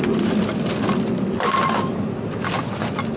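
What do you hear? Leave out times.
Unpacking sounds as boat parts come out of a cardboard box: plastic wrap and fabric rustling, with several sharp knocks as pieces are set down, including a bundle of plastic-wrapped metal tubes that rings briefly.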